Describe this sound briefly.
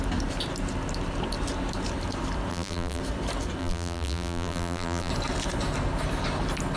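Domestic cat licking paste from a squeeze tube of Churu lickable treat: a fast, uneven run of small wet tongue clicks and mouth smacks, with a few louder clicks among them.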